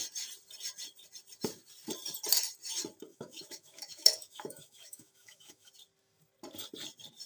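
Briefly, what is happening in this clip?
Hands mixing and kneading a damp radish-and-flour dough in a steel bowl: irregular knocks, taps and scrapes of hands and dough against the metal.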